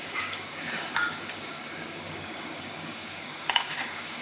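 A few light clicks and clinks of a spice jar and utensils handled at a steel mixing bowl over a steady kitchen background hum, with the sharpest pair of clicks near the end.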